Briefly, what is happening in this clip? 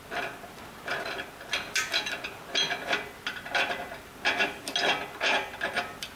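Hand ratchet being worked in steady strokes.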